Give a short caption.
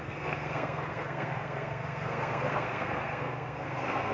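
Lake water rushing and splashing along the hull of a moving motorboat, in irregular surges, with wind buffeting the microphone.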